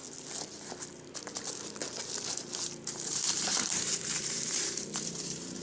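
Plastic bubble wrap and cardboard packaging crinkling and rustling as a parcel is unwrapped by hand. The crinkling is loudest around three and a half seconds in, with one sharp crack.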